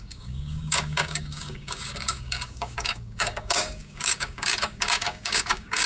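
Ratchet wrench with a 10 mm socket clicking in short irregular runs as it tightens the nuts on the battery hold-down.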